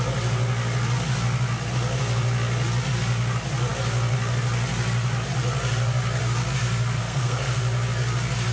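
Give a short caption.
Yardmax electric concrete mixer running steadily, its motor humming while wet concrete and gravel churn and slop in the turning drum.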